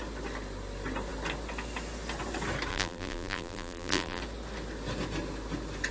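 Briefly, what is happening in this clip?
JCB 3DX backhoe loader's diesel engine running steadily as the backhoe digs and dumps soil, with scattered clanks, knocks and scrapes of the bucket and falling earth.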